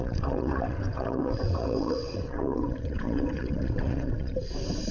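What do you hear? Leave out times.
A scuba diver breathing through a regulator underwater.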